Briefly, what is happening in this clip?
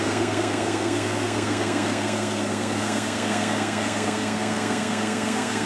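Coach bus diesel engine working hard, a steady deep drone held at one pitch.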